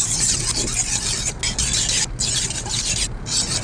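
Chef knife edge scraped back and forth on a 6000-grit whetstone in a series of strokes with short breaks between them: the fine polishing stage of sharpening.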